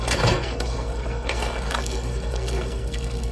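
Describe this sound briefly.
Pork igado cooking in a pan: a steady sizzle of meat and liquid.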